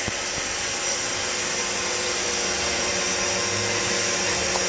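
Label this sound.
machine hum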